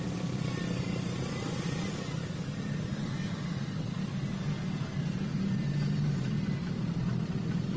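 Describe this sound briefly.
Mitsubishi Lancer Evolution sedans' turbocharged four-cylinder engines running at low revs as the cars roll slowly past one after another, a steady low engine note without revving.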